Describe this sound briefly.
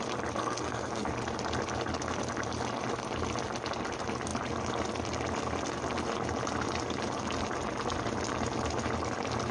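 Tomato-based vegetable stew bubbling in a pot: a steady simmer full of small popping bubbles.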